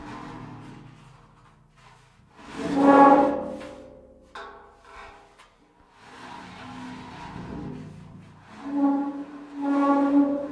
contact mic on metal shelf
contact-mic, industrial, metal, scrape